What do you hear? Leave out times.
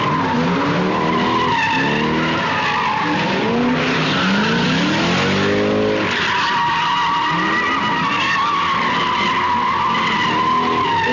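Cars drifting and spinning donuts: tyres squeal loudly and continuously in a wavering screech, while the engines rev up again and again under the slides.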